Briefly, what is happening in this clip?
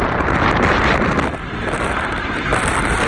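McDonnell Douglas MD-88's two rear-mounted Pratt & Whitney JT8D turbofans at takeoff power during the takeoff roll: a loud, steady rush of jet noise, mixed with wind buffeting the microphone.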